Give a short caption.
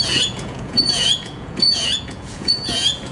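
Hydraulic pump of an HHM-200W busbar bender being worked in steady strokes to press the ram.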